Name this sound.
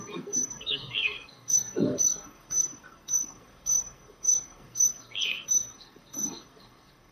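washing machine beeper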